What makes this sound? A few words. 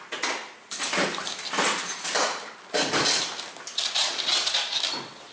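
handling noise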